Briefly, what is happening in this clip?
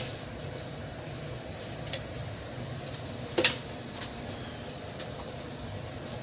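A spoon tipping loose black tea leaves into a porcelain teapot.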